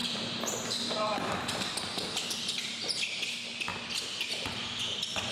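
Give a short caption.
Basketball dribbling on a gym court amid many short high sneaker squeaks and players calling out, echoing in a large hall. A steady low hum runs underneath.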